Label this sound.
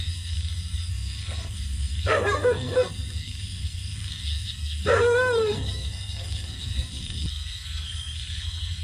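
dog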